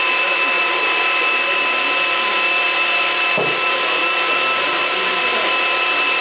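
Flex rotary polisher running flat out with its foam pad held on a painted panel: a steady high motor whine. It is being run at high speed in one area on purpose to build heat and push the paint toward burning through. One short knock comes a little before the middle.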